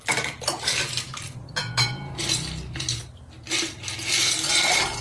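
Ice cubes poured from a glass jar into a glass bowl of cold water, clinking and clattering against the glass in a run of quick hits.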